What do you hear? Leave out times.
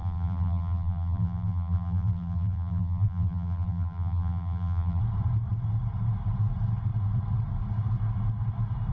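Wind rushing over the microphone of a camera mounted on a moving bicycle, a steady low rumble mixed with tyre noise on the asphalt.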